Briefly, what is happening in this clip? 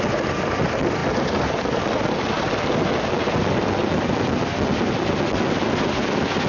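Fireworks barrage: many aerial shells bursting in quick, overlapping succession, the bangs and crackle blending into a steady, continuous din.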